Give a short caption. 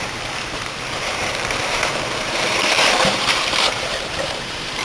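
Cloth snake bag and crumpled brown packing paper rustling and crinkling as the bag is lifted out of a shipping box, in several short scraping bursts over a steady hiss.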